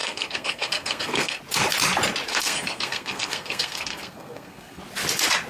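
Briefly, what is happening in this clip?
Steel nut and washer being run down a threaded rod by hand, a quick run of small metallic clicks and rattles.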